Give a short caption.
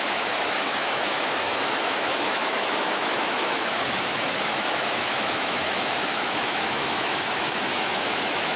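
Muddy, swollen flash-flood water pouring down a rocky waterfall and rushing over boulders.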